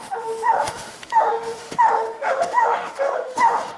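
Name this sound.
dog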